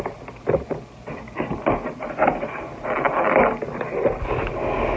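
Paper takeout packaging being handled: scattered rustling and light taps, with one sharper knock about three and a half seconds in.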